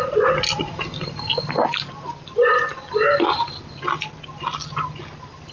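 A person chewing and eating rice and curry by hand, heard close up: soft wet mouth sounds and small clicks, coming and going with short pauses.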